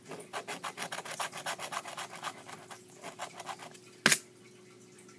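A coin scratching the coating off a scratch-off lottery ticket in quick back-and-forth strokes for about three and a half seconds. About three and a half seconds in there is one short, louder noise.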